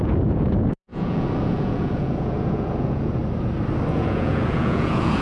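Wind buffeting the microphone with a motorcycle engine running steadily underneath, broken by an abrupt cut about half a second in.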